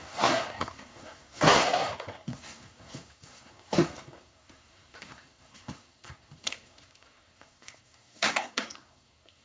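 Rummaging through cardboard boxes of parts: two loud rustling scrapes in the first two seconds, then a sharp knock about four seconds in. A few light clicks and a quick cluster of clinks from small metal parts handled near the end.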